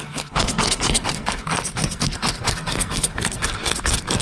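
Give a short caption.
Scales being scraped off a whole tilapia in rapid, repeated strokes, each stroke a short rasping scrape, with a couple of brief pauses.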